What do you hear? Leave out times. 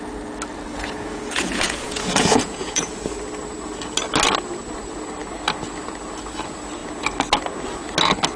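Brass French mantle clock movement being handled and turned over.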